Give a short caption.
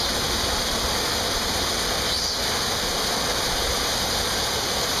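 Steady rushing hiss of water pouring into an enclosure pool.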